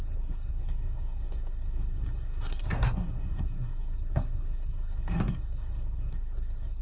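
A steady, low engine drone, with a few short clatters and knocks about three seconds in and again at about five and a half seconds.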